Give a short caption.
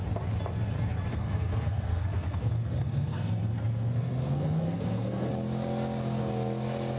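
Modified gasoline pickup-truck engines at full throttle pulling a weight sled. The first engine holds high revs.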